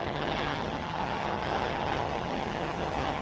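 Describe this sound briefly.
Boeing 737's twin CFM56 turbofan engines on final approach with the gear down.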